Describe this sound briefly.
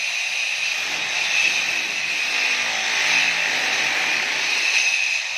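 Electric wall chaser running under load, its blades grinding a groove through brick with a steady high-pitched whine.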